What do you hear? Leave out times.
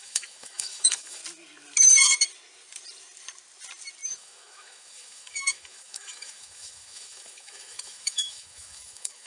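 Metal star-shaped tines of a long-handled WOLF-Garten star cultivator worked back and forth through garden soil, giving scattered scrapes and sharp metallic clinks.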